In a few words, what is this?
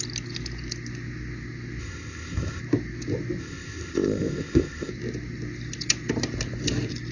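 crab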